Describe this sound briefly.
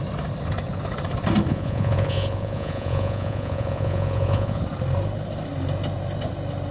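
Diesel engines of a JCB backhoe loader and a Swaraj 744 FE tractor running steadily together, with a steady low hum and a higher tone.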